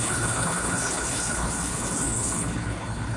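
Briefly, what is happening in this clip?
Class 170 Turbostar diesel multiple unit pulling away and passing close by, its diesel engines running under power with a steady whine over them.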